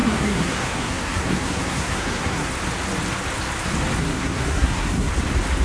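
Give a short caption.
Thunderstorm: low rolling thunder.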